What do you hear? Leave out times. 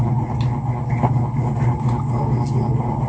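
Steady low hum with scattered light clicks of hands and food on plates.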